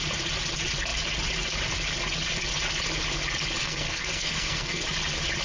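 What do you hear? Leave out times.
Water running steadily, the even trickle and rush of a small stream.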